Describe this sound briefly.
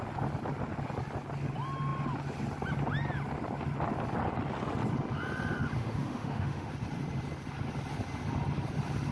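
Suzuki outboard motor running steadily at speed, towing a banana boat, over the rush and splash of the boat's wake, with wind buffeting the microphone.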